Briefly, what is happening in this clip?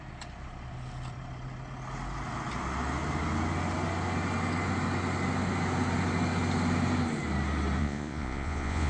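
Heavy diesel engine of a tractor or loader running.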